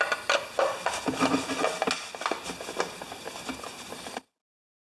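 Irregular small clicks and taps of the plastic base plate of a candle-powered LED lamp being handled and taken apart, with some sharper knocks in the first two seconds. The sound cuts off suddenly about four and a half seconds in.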